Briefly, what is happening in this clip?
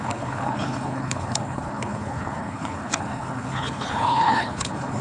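Scattered distant shouts and calls from rugby players on the field.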